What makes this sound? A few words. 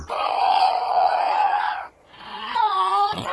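Tasmanian devil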